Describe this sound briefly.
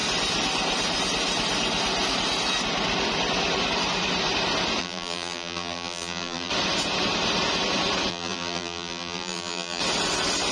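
Sawmill band saw running and ripping through a trembesi (rain tree) beam lengthwise to cut rafters, a loud, steady, unbroken sawing noise.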